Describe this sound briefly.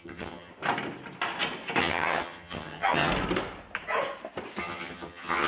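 A busy run of irregular knocks, thumps and rustles.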